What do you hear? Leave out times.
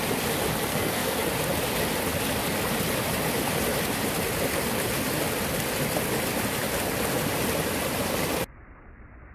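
Mountain stream rushing over rocks.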